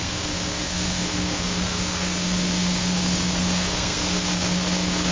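Steady loud hiss with a low, unchanging hum beneath it: noise on the sound track of an old video tape, with no programme sound over it.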